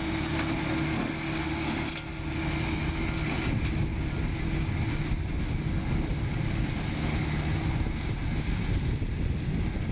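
John Deere tractor engine running under load while driving a Seppi M flail mulcher that is cutting and shredding dry grass: a steady engine drone mixed with the rushing of the mulcher's rotor.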